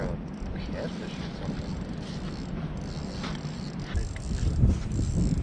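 Small ice-fishing reel ratcheting as a big hooked fish is played on a short rod, over a steady low rumble of wind on the microphone.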